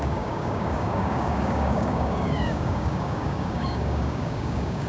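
Steady low background rumble, with a short high-pitched gliding squeak about two seconds in and a brief high chirp near four seconds.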